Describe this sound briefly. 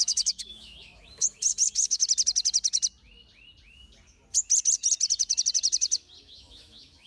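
Caged sogon songbird singing in sharp bursts.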